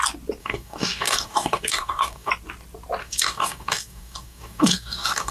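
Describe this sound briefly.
Close-miked chewing of a mouthful of pizza: irregular wet smacks and crunches of the jaw and lips, a few of them sharper and louder than the rest.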